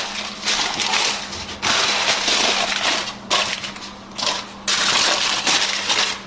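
Aluminium foil crinkling in a series of crackly bursts as it is pressed and crimped by hand around a pot lid to seal the pot.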